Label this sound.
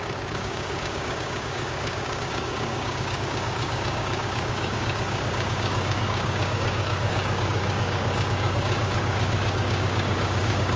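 engine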